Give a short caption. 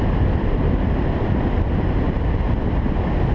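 A moving car's steady road and wind noise, a low, even rumble that holds level throughout.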